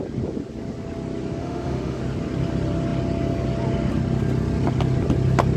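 An engine running steadily and growing gradually louder, its hum stepping in pitch now and then. Sharp clicks come at a fairly even pace from about four and a half seconds in.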